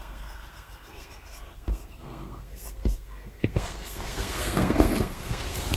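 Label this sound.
clicks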